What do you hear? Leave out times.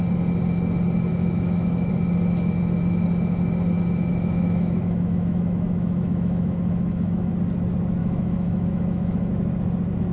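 Diesel engine of a JR Hokkaido KiHa 40 railcar idling steadily while the car stands at the platform.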